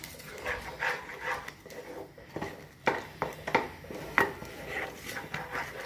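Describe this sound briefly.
Wooden spatula scraping and stirring thick, sticky moong dal halwa around a frying pan as it cooks down and thickens.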